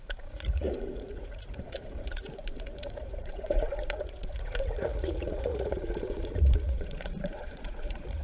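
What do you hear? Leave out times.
Water sloshing and rumbling around an underwater camera held at the surface, with many clicks and knocks as a speared fish is handled on the spear shaft.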